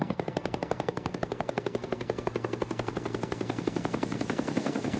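Helicopter flying low overhead, its main rotor making a rapid, even blade chop.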